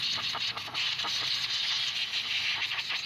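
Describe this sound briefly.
Stiff brush scrubbing and scraping scooter CVT parts (clutch shoes and pulley) in a tray of fuel.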